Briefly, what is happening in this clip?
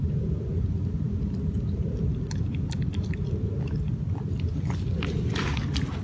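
A long-tailed macaque chewing peanuts.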